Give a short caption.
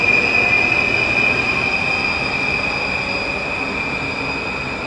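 Electric multiple-unit passenger train running on curved track, its wheels giving a steady high-pitched squeal over the rumble of the wheels.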